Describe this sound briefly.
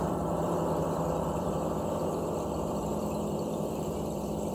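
A large hanging gong ringing out after a strike: a dense, low hum of many overlapping tones that fades steadily, the higher overtones dying away first.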